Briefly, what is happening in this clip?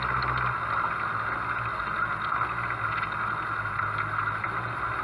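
Steady rushing and lapping of choppy lake water close to the camera as a radio-controlled model sailboat moves through it, with small clicks of splashes.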